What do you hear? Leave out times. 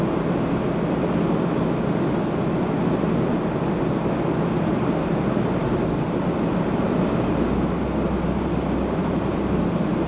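Steady road noise of a car driving: tyre and engine rumble.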